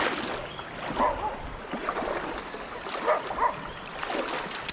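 Shallow, flowing river water with irregular splashes of someone wading through it.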